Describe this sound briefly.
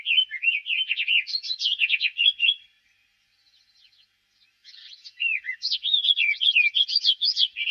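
Garden warbler singing: four long phrases of rapid, rich warbling, with short pauses between them.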